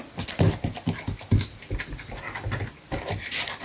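Hands pinching and pressing soft, buttered yeast dough closed, making quiet, irregular sticky squishes and light taps.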